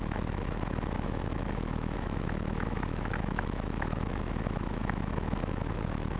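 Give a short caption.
Calidus gyroplane's engine and pusher propeller throttled back to idle, a steady low drone with a rushing of air over it, heard from inside the enclosed cockpit while the gyroplane descends to land.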